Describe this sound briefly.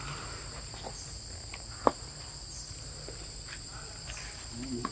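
Steady chorus of insects in the forest, two even high-pitched tones that never break.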